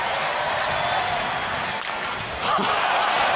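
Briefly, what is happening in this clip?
Stadium crowd noise.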